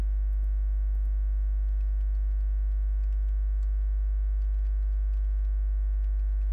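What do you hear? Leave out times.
Steady electrical mains hum: a deep, unchanging buzz with many higher overtones, with a few faint clicks now and then.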